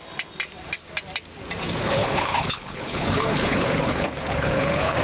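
A metal spatula tapping rapidly on a hot tawa, about five sharp clicks a second, while egg is chopped and fried. About one and a half seconds in, the tapping stops and loud street noise with voices swells up over it.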